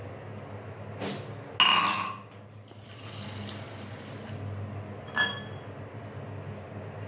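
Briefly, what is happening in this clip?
Sharp knocks and clinks of a handheld cup being moved about, over a steady low hum.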